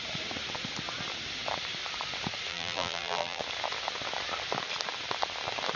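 Steady rush of water in a water-park lazy river, broken by many small splashes and drips.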